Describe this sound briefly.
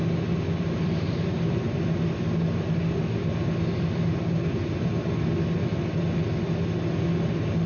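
Steady low machine hum, like a fan running, with a few faint clicks.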